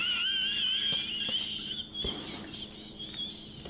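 A woman laughing so hard it comes out as a high, wavering squeal, fading away after about two seconds.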